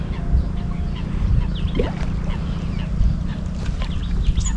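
Wild birds calling around a marsh: many short chirps and calls, over a steady low rumble.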